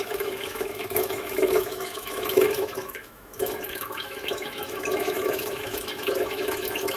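Lingonberry juice pouring in a thin stream from a glass jar into a large enamelled pot, running into the juice already in it. The pour breaks off briefly a little past two and a half seconds in, runs on again, and stops near the end.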